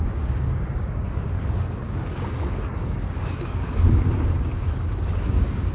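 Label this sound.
wind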